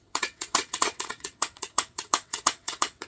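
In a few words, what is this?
stapler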